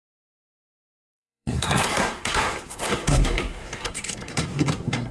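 Silence for nearly two seconds, then a quick, irregular run of clicks, rattles and knocks from an apartment door's locks being undone and the door opened a crack.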